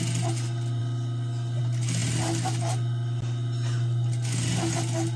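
Juki sewing machine stitching in two short runs, about two and four and a half seconds in, over a steady low hum.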